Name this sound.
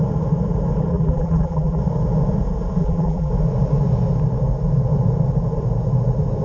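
wind noise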